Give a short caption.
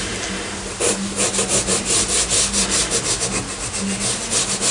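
Green colored pencil shading back and forth on drawing paper.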